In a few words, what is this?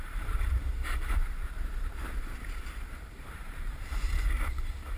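wind noise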